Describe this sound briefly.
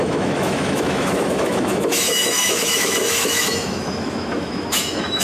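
Passenger train cars rolling past, their wheels squealing on the rails in high-pitched bursts and clicking over the rail joints.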